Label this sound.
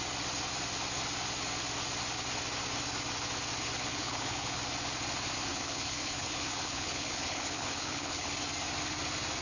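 band saw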